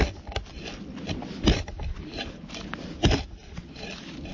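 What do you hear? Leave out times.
A Nomad RootSlayer digging shovel cutting a plug in lawn soil and roots, picked up through the camera mounted on the shovel. A dozen or so sharp jabs of the blade come at uneven intervals, with scraping and crunching of soil and leaves between them.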